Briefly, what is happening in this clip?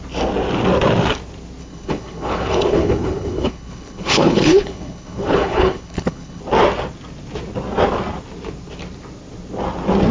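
Cardboard squeegee scraping and smearing tacky glue across the back of a sheet of aluminium foil in a series of short strokes, with the foil crinkling.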